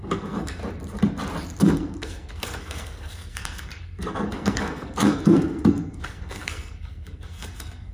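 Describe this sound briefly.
Paper banknotes being handled and unfolded by hand: irregular bursts of rustling and crinkling with short sharp clicks, separated by quieter pauses.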